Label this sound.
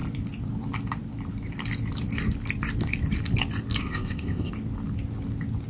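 cat eating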